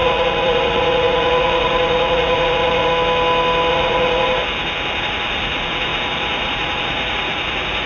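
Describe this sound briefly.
Steady electrical hum made of several held tones over an even hiss.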